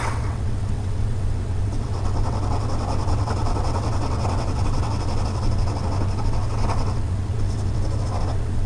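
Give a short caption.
Coloured pencil scratching on drawing paper as it shades, in two long spells with a pause between them.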